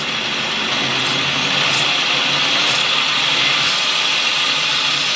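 Countertop blender motor running steadily at full speed, puréeing a liquid mixture of cooked chicken livers, butter and cream.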